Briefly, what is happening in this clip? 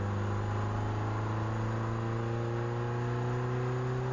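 Toyota MR2 Spyder's 1.8-litre four-cylinder engine heard onboard, pulling uphill.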